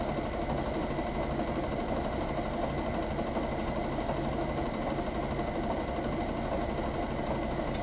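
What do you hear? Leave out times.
Cummins ISX15 inline-six diesel truck engine idling steadily.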